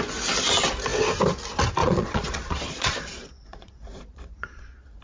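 A cardboard subscription box being opened and handled: rustling and scraping of the lid and packaging with a few sharp clicks, for about three and a half seconds, then only faint ticks.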